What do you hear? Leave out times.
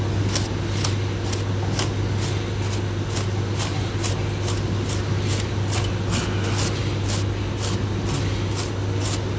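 Plastic Yellow Jacket fin comb raked through the bent fins of a chiller's condenser coil to straighten them.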